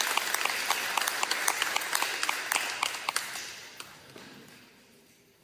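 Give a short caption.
Audience applauding.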